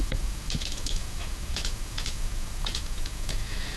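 Typing on a computer keyboard: irregular single key clicks and short runs of keystrokes as a file name is entered and Enter is pressed, over a steady low hum.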